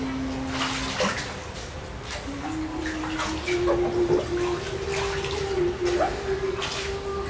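Water splashing and sloshing in a small inflatable paddling pool as a child moves about and ducks under, in several irregular splashes.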